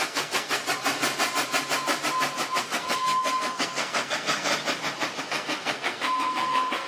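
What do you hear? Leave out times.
Ex-South African Railways NG G16 Beyer-Garratt steam locomotive NG129 approaching and passing under steam, its exhaust beating fast and evenly.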